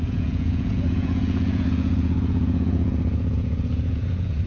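A motorcycle engine running steadily close by, its rapid firing pulses even, swelling slightly midway.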